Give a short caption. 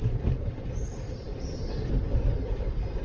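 Steady low rumble of a vehicle driving along a street, heard as road and wind noise on an outside-mounted camera's microphone. A few sharp ticks, and some brief high chirps in the later part.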